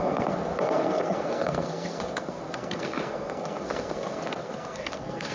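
Skateboard wheels rolling over concrete: a steady rumble broken by many sharp clicks as the wheels cross cracks and joints in the pavement.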